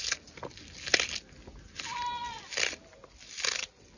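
A kitchen knife cutting crisp green herb stalks held in the hand, with three sharp crunching cuts. One held bleat sounds in the middle, between the cuts.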